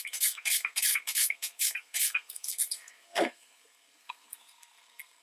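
Small fine-mist spray bottle pumped rapidly, about six short hissing sprays a second for some three seconds. Then a single thump about three and a half seconds in as the bottle is set down on the table.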